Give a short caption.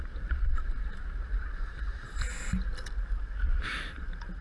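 Diver breathing through an open-circuit scuba regulator underwater.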